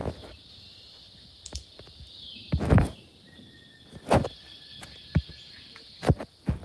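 A cat chewing on freshly caught prey: a few sharp crunches, the loudest about two and a half seconds in, over a steady high chorus of night insects.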